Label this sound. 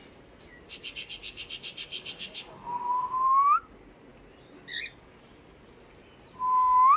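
cockatiel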